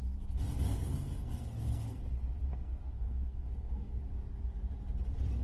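1979 Ford Fairmont's small-block Ford V8 running at low speed, heard from inside the cabin as a steady low rumble; about half a second in it picks up briefly as the car gets under way, then settles back.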